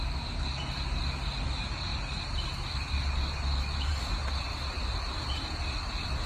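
Night insect chorus of crickets trilling steadily. A short higher chirp repeats about every second and a half over a low rumble.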